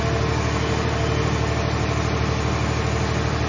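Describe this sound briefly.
Heavy hydraulic scrap-car baling machinery running with a steady, unchanging hum, with no crushing or impacts.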